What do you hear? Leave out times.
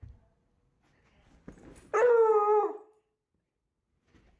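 Redbone Coonhound puppy baying.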